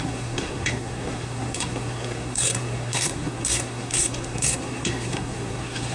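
Wrench tightening a brake caliper bleeder valve closed after gravity bleeding: a run of short metallic clicks, the strongest five coming about two a second in the middle, over a steady low hum.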